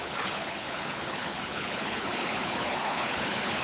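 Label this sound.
ambient noise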